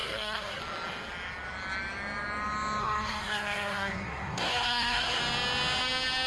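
A Cox TD .049 two-stroke glow engine running flat out on a control-line model airplane in flight. Its high-pitched whine rises and falls as the plane circles past, with an abrupt change in the sound about four and a half seconds in.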